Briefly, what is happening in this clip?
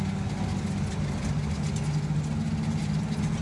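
Steady engine and road noise heard inside a moving Volvo bus at highway speed, a loud, even low drone.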